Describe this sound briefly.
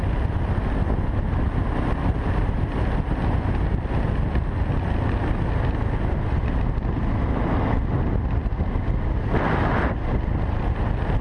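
BMW F650GS single-cylinder engine running at a steady cruising speed, heavily mixed with wind rushing over the helmet camera's microphone.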